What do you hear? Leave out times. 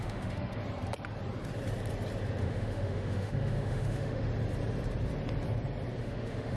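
Inside a moving car: a steady low rumble of engine and tyres on an unpaved road.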